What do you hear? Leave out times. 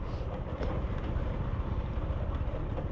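A car driving along a road.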